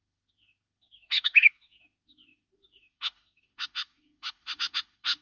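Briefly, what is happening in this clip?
Sooty-headed bulbul (kutilang) calling.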